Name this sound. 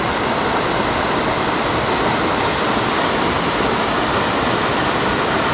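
water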